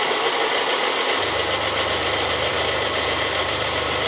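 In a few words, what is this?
milling machine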